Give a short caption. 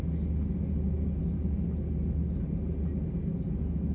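Steady low rumble in the cabin of an Airbus A320-232 taxiing after landing, its IAE V2500 engines running at taxi power.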